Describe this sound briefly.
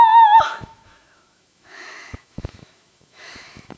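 A boy screaming in mock pain: short high-pitched cries.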